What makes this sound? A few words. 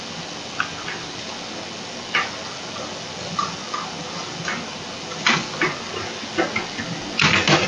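mouse clicks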